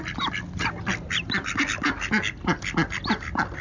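Chickens giving many quick, short calls while pecking at roti soaked in a plastic bowl of water, with sharp little ticks among the calls.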